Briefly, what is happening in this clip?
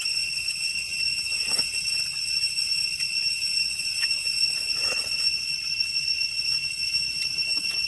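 A steady high-pitched ringing drone at several pitches, with soft crunches and clicks now and then as cooked shrimp are peeled apart and eaten by hand.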